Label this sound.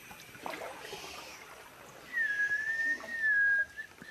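whistling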